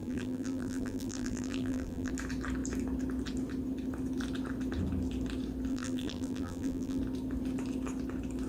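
Long-haired Chihuahua puppy eating dry kibble hurriedly from a stainless steel bowl: a quick, irregular run of faint small crunches and clicks. A steady low hum runs underneath.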